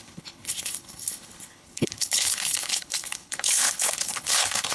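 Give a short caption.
Wrapper of a pack of 2016 Topps Gypsy Queen baseball cards being torn open and crinkled by hand.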